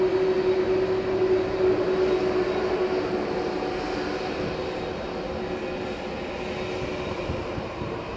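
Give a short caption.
Boeing 747-400 freighter's four turbofan engines at taxi power as the jet rolls slowly past close by: a steady jet roar with a thin high whine.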